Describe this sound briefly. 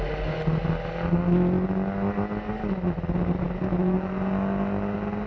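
Onboard sound of a 1990 Swift SE3-B open-wheel race car's engine at full throttle. The note climbs steadily under acceleration and drops suddenly at each gear change, several times, with wind buffeting over it.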